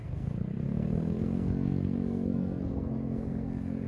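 An engine speeding up, its pitch rising over the first second or so, then running steady.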